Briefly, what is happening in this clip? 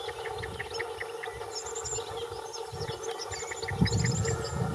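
Wild Atlantic canaries twittering faintly: a running mix of quick high chirps and short trills of rapidly repeated notes.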